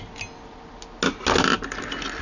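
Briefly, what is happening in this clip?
Screwdriver working a screw out of the finned aluminium heat sink of a thermoelectric (Peltier) cooler module.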